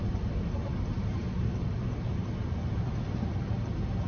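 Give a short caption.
Steady road and drivetrain rumble heard from inside a Honda car's cabin while it drives along.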